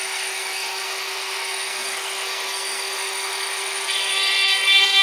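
Handheld rotary tool running at a steady high whine. About three and a half seconds in, the bit starts cutting into the laminated wood rifle stock, adding a louder grinding rasp as it grooves the action inletting to take bedding epoxy.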